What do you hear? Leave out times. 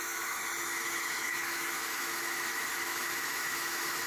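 SuperFlow flowbench drawing air through a cylinder head port: a loud, steady rush of air with a thin whistle-like tone.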